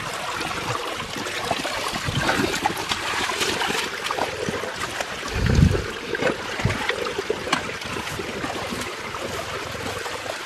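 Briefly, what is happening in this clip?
Shallow water running and trickling along a muddy drain channel.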